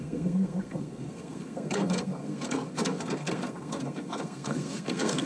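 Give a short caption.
Spinning fishing reel being cranked to retrieve line.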